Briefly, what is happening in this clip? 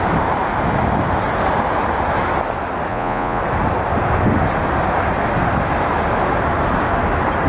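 Diesel freight locomotives running as the train moves through a rail yard, mixed with steady highway traffic noise.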